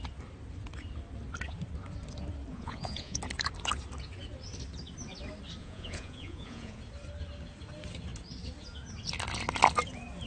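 Muddy water in a small fish-filled hole sloshing and squelching in two short bursts, about three and a half seconds in and again near the end, the second the loudest. Faint bird chirps come and go throughout.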